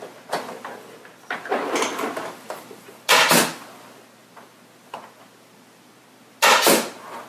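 Pneumatic staple gun firing twice, about three seconds apart, each shot a sharp double crack as it drives staples through the table grid into the padding. Softer rustling and clicks of the gun being positioned come before the first shot.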